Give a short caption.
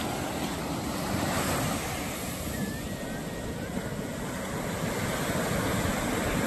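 Ocean surf.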